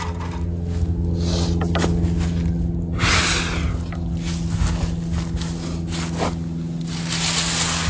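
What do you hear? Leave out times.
Handling noises: scattered clicks and knocks as a Swiss Army knife's saw blade is opened and a small metal mesh stove is moved.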